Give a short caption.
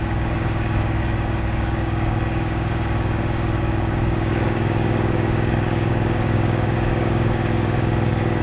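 Triumph Bonneville Bobber's 1200 cc parallel-twin engine running steadily while the motorcycle cruises, its pitch holding nearly even.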